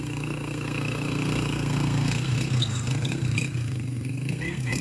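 A motor vehicle's engine coming along the road, growing louder to a peak about halfway through, then easing slightly.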